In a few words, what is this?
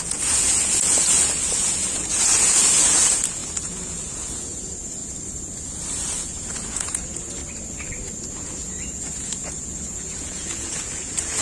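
rustling vegetation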